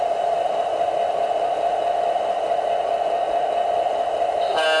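ESU sound decoder in a garden-scale Union Pacific GP9 model locomotive playing a steady diesel engine sound through its speaker as the model rolls along the track. Near the end the decoder's horn starts, a held chord.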